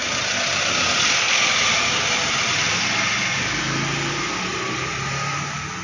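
Corded electric hair clippers running with a steady buzz as they cut a boy's hair.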